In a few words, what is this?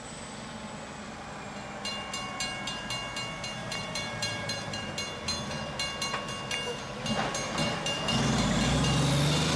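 crossing bell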